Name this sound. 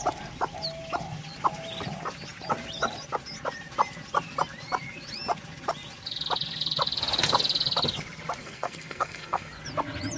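hen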